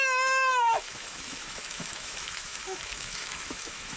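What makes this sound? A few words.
baby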